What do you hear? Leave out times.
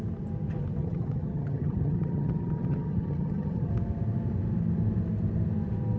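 Lamborghini Gallardo LP550-2's V10 engine and road noise heard from inside the cabin as the car drives slowly, a steady low rumble with a faint wavering hum above it.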